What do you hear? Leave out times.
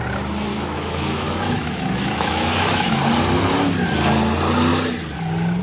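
Pickup truck spinning donuts: the engine revs up and down repeatedly, its pitch rising and falling several times, over the screech of the rear tyres spinning on the pavement.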